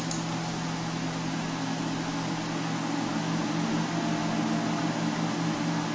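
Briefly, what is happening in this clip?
Steady low hum with an even hiss, unchanging throughout: background room tone with no distinct events.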